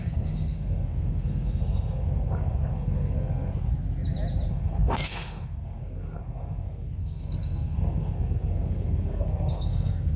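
Golf driver striking a ball off the tee: one sharp crack about four and a half seconds in.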